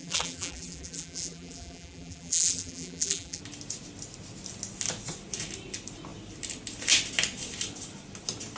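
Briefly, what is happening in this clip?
Scissors snipping through thin clear plastic protective film, with scattered short crackles and crinkles of the film.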